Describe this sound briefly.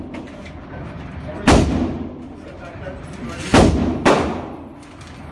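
Handgun shots on an indoor range.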